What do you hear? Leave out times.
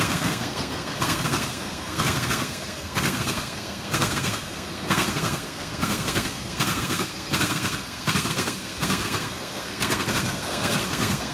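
Freight train of tank cars rolling past close by, its wheels clacking over the track in a steady, rapid clickety-clack rhythm over a continuous rumble.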